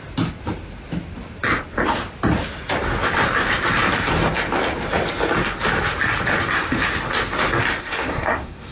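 Hands working soft yeast dough in a plastic bowl: faint rubbing and handling noise with a few light knocks against the bowl.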